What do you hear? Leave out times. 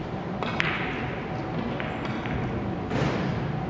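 Billiard balls clicking against each other on nearby tables in a large, echoing hall.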